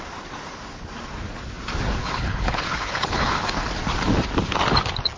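Wind rushing over the microphone of a skier's camera during a fast downhill run, with the hiss and scrape of skis on packed snow swelling and fading through the turns.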